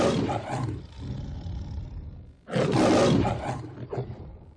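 The MGM logo's lion roar: one roar fades out early on, then a second full roar starts a little under three seconds in and dies away near the end.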